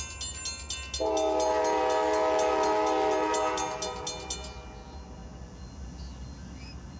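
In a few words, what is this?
crossing bell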